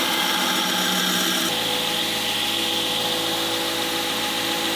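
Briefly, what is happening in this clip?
Belt grinder running with a steel knife blade pressed to the moving belt: a steady grinding hiss over the motor's hum.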